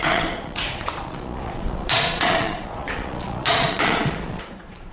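A metal hammer striking a wood-carving chisel as a seated Buddha is roughed out of a wooden block: sharp taps in short runs of two or three, each with a brief metallic ring, with short pauses between runs.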